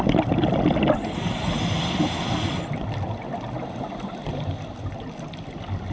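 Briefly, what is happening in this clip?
Scuba regulator breathing heard underwater: long bubbling rushes of exhaled air.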